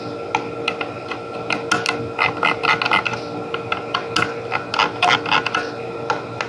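Metal detented potentiometer knobs on a DS18 FRP-3.5K amplifier being turned with a screwdriver tip, clicking through their detents: many small sharp clicks in uneven runs.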